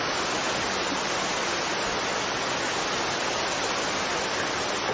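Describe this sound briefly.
Tsunami floodwater rushing past, carrying debris: a steady, unbroken noise of moving water.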